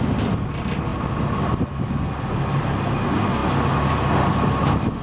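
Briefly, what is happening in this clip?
Sport-fishing boat's engine running steadily, a low rumble under a continuous rushing noise of wind and water.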